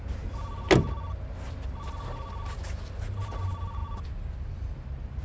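A phone ringing three times, each a trilling two-tone ring lasting under a second, about one every second and a half. A single sharp thump lands during the first ring, over a low steady rumble.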